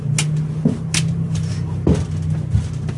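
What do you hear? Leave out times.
Hands handling things on a caravan bed, making scattered sharp clicks and knocks, about fifteen in all and irregularly spaced, over a steady low hum.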